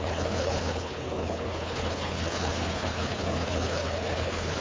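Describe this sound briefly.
Thames river-cruise boat under way: a steady low engine drone under the rushing of choppy water and the boat's churning wake, with wind on the microphone.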